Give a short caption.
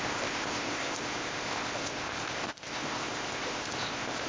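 Shallow river running over gravel, a steady rushing hiss of water.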